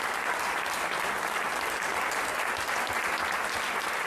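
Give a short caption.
Concert-hall audience applauding steadily.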